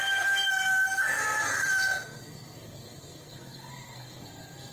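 A rooster crowing once, a long call lasting about two seconds. A fainter call follows about four seconds in.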